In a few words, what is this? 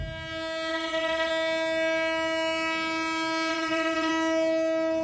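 train horn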